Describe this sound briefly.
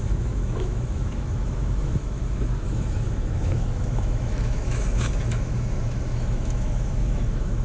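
Wind rumbling on a shoulder-worn GoPro's microphone.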